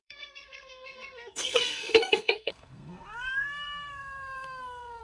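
A short noisy burst, then a long-haired cat giving one long, drawn-out meow that rises quickly and then slides slowly down in pitch.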